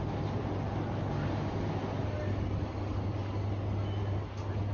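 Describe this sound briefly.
A steady low machine hum with a rushing noise over it, unchanging throughout.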